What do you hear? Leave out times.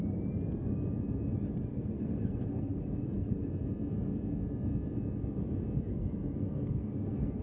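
Airbus A320's jet engines at takeoff thrust during the takeoff roll, heard from inside the cabin over the wing: a loud, steady rushing noise with high whining tones.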